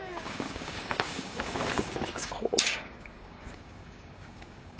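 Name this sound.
footsteps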